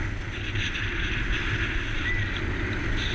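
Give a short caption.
Skis hissing and scraping over groomed snow during a downhill run, with wind rumbling on the microphone.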